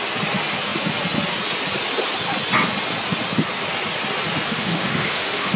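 A steady hiss with soft, irregular smacking from puppies suckling at their mother, and one faint, brief squeak about two and a half seconds in.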